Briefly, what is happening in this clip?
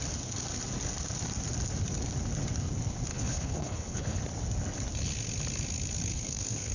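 Bicycle rolling along a gravel road: tyre noise on the gravel with wind rumbling on the microphone.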